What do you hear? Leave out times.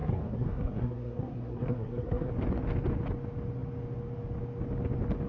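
Steady machinery drone aboard the JOIDES Resolution drillship by its drill rig, a constant low hum with a steady higher tone, with irregular gusts of wind buffeting the microphone.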